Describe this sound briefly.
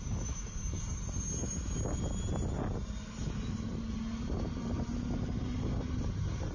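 Bell UH-1H Huey's Lycoming T53 turboshaft whining and rising slowly in pitch as the engine spools up, over the low rush of the turning main rotor.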